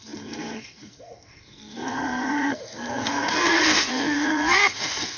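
A small wild animal (a chồn) caught in a buried trap, crying. It gives a short cry near the start, another about one and a half seconds in, then a longer run of cries that grows louder toward the end.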